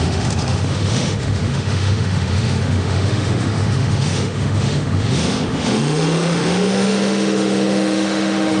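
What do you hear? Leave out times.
Engines of lifted mega mud trucks running hard at high revs while driving through a mud bog, over a steady rush of tyres churning mud.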